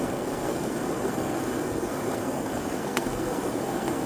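Steady road and engine noise inside a car's cabin at highway speed, with one faint click about three seconds in.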